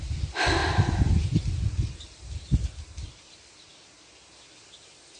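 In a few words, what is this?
wind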